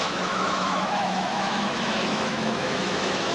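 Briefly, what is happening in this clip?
A pack of Hotstox oval racing cars' engines running together as they lap the track, a dense steady drone with engine notes rising and falling as the cars accelerate and lift.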